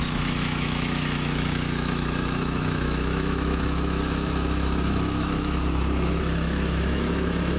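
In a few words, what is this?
outboard motor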